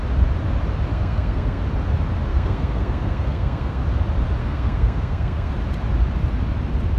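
Steady roar of Niagara Falls, heard close by, with wind buffeting the microphone in an uneven low rumble.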